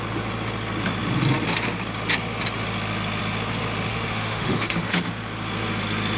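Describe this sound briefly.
JCB backhoe loader's diesel engine running steadily as the backhoe digs rock.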